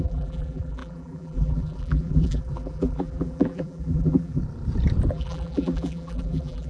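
Water splashing and sloshing in a bait bucket as a small dip net is swept through it to scoop live bait fish, in short irregular splashes. Wind rumbles on the microphone underneath.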